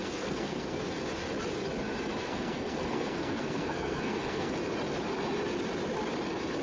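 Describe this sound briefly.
Freight train cars rolling past at close range.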